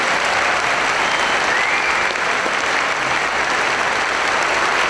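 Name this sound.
applause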